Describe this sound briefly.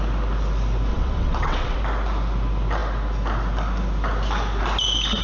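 Table tennis rallies: a plastic ball is struck by rubber-faced bats and bounces on the table in quick, irregular clicks. A steady low hum runs underneath.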